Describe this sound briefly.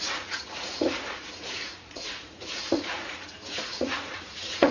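A hand mixing raw broken rice with sliced onion, spices and oil in a non-stick pot: gritty rustling strokes of the grains with soft knocks against the pot.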